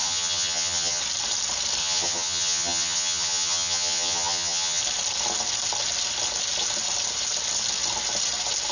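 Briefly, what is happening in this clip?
Kitchen faucet running steadily into a stainless steel sink, the stream splashing as a fountain pen is rinsed under it to flush out the ink.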